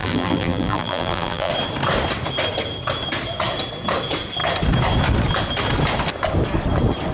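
A carriage horse's hooves clip-clopping steadily on a paved street as it pulls the carriage.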